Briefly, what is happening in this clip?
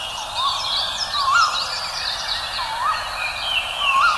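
Several birds singing at once, with dense high chirps and trills.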